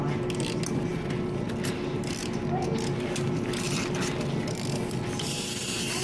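Rapid ratcheting clicks from the clockwork of small plastic wind-up lizard toys being wound and set walking. A steady hiss comes in near the end.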